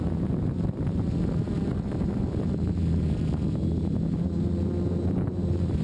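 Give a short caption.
Gaui 330X-S quadcopter's electric motors and propellers buzzing, picked up by a GoPro mounted on the craft, their pitch stepping up and down as the throttle changes. Wind rushes over the microphone throughout.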